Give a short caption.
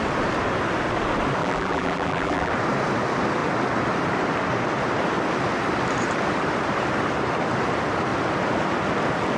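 River rapids rushing over stones close to the microphone: a steady, even rush of white water.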